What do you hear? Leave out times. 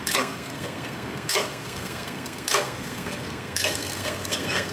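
Metal spatulas clinking and scraping on a steel flat-top griddle, striking in irregular sharp clicks as pancakes are turned and chopped into pieces, over a steady hiss of oil frying.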